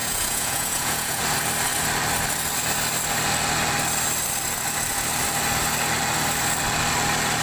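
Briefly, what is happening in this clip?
Wood lathe running with a turning tool cutting into a spinning wooden leg blank.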